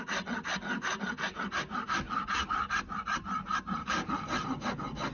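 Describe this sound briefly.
Flat steel hand file scraping back and forth across a hardwood axe handle in rhythmic, even strokes, shaping the handle's edge.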